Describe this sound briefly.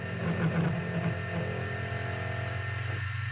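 Drill press running as a bit cuts through a steel disc on a plywood jig, broken by several short breaks.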